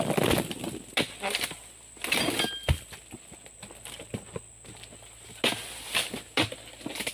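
Oil palm harvesting chisel on a long pole chopping into the frond and fruit-bunch stalks of an oil palm: a series of sharp cracks and knocks at irregular intervals, with a heavy low thud about two and a half seconds in and rustling of the palm fronds between strikes.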